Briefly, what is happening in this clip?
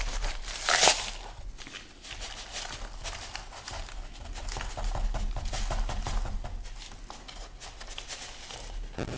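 Hand work filling cardboard egg-carton seed cells with potting soil from foam cups: soil scraping and spilling, cups and cardboard rustling and crinkling, in many small scrapes and clicks.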